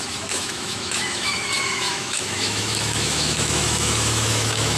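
Roosters crowing faintly and footsteps scuffing along a road; from about halfway through, a vehicle's engine hum grows steadily louder as it approaches.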